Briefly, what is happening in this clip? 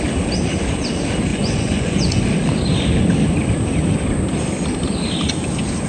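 Riverside ambience.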